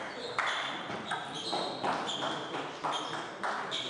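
Table tennis rally: the ball clicking sharply off the bats and the table, about two hits a second, each with a short high ping.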